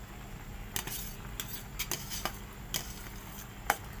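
Scattered metal clinks of a steel bowl and utensils against a large aluminium cooking pot as rice is emptied into it, ending with one loud sharp clank near the end as a slotted spoon strikes the pot.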